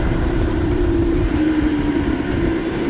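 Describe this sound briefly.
Aprilia MX125 supermoto's 125 cc single-cylinder two-stroke engine under way, its revs rising and falling with the throttle.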